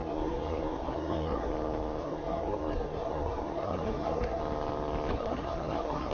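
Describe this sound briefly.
BMW motorcycle engine running steadily at highway cruise, with wind rush over the bike.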